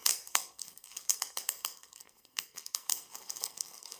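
Clear plastic bag crinkling as it is pulled and unwrapped off a wireless router, a run of irregular sharp crackles.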